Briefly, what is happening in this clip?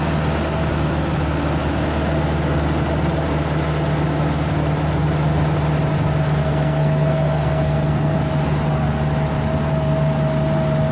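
Kubota tractor's diesel engine running steadily while it pulls a rotary tiller through a flooded rice paddy.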